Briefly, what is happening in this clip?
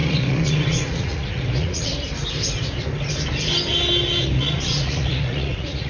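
Pigeons in a cage cooing, with wing flapping and the chirping of small birds.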